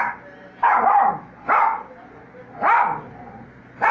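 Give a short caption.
Miniature pinscher barking: about ten short, sharp barks at uneven intervals.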